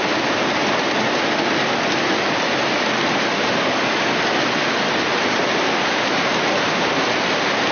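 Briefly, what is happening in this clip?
Heavy rain falling steadily, a loud, dense, even hiss that does not let up.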